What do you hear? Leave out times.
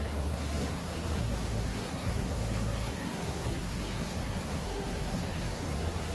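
Steady rushing noise of flowing river water, with an uneven low rumble underneath.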